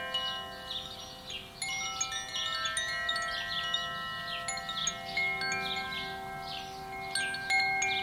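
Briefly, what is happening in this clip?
Koshi chimes ringing: quick, irregular tinkling strikes, with many bell-like tones overlapping and ringing on.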